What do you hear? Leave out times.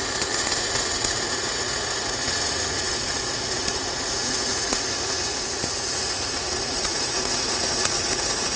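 Flux-core arc welding overhead on a beveled plate.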